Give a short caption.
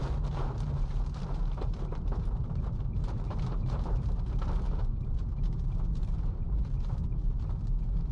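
Cabin noise of a Nissan Leaf electric car driving in the rain: a steady low road and tyre rumble.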